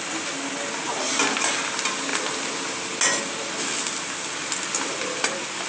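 Cabbage frying in a pan with a steady sizzle while a spoon stirs it, with a few sharp clicks of the spoon against the pan, the loudest a little over two and a half seconds in.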